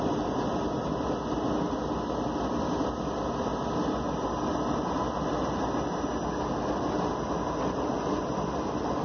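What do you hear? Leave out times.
Union Pacific and CP diesel-electric freight locomotives idling while the train stands stopped: a steady, unchanging engine drone with a faint hum running through it.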